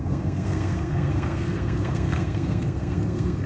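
Wind buffeting the microphone, a steady low rumble, with a few faint splashes from people wading in shallow water.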